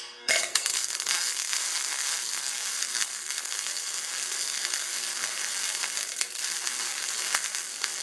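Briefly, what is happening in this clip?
MIG welding arc running a root bead on a pipe coupon.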